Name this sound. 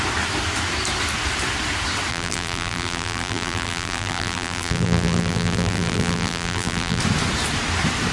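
thunderstorm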